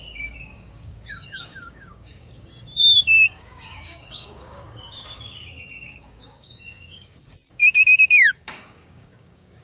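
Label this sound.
flycatcher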